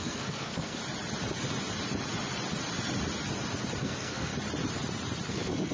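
A car driving through shallow floodwater: a steady splashing hiss of water thrown up by the tyres, with wind buffeting the microphone.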